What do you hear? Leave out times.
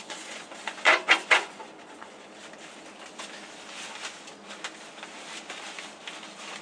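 Seed packets and dry plant stems being handled: irregular crinkling and rustling.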